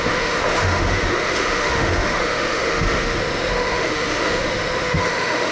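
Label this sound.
hand mixer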